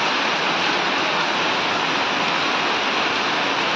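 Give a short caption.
Steady rain falling on a wet street, an even hiss with no let-up.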